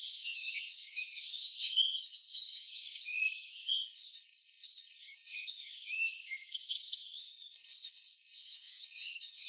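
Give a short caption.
Small songbirds singing.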